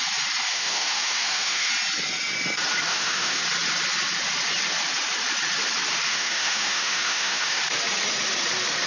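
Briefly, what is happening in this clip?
Horizontal band sawmill running, its blade sawing lengthwise through a large squared timber: a steady high hiss over the machine's running.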